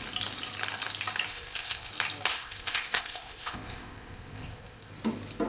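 Tadka sizzling with sharp crackles: cumin seeds, dried red chillies and green chillies frying in hot oil in a small saucepan as it is swirled. The sizzle drops off and thins about three and a half seconds in.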